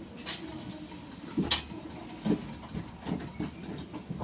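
Irregular knocks and thumps inside a stopped electric train car, about six over a few seconds over a low steady hum, the loudest near the end.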